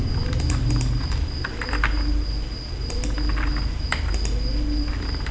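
Scattered clicks of a computer keyboard and mouse, a few keystrokes and button presses spread irregularly, over a faint steady high-pitched whine and low hum.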